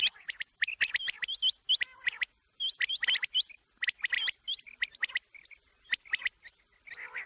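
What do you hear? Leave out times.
Quail calling, male and female calls mixed: dense, rapid, high chirping notes repeating without pause. It is a loud quail call meant to lure quail in close for hunting.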